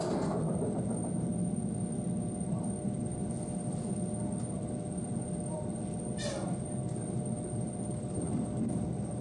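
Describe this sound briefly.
ET2M electric train running, heard from inside the car: a loud steady rumble and hum with scattered clicks.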